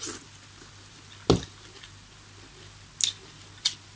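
Spoon and fork clicking against a metal cooking pan while lifting food, a handful of short soft clicks with one louder knock a little under one and a half seconds in.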